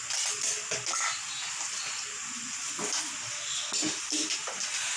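Metal spoon clinking and scraping against a stainless steel cooking pot while stirring a soupy mung bean stew: a quick run of sharp clinks in the first second or so, then a few more about three to four seconds in.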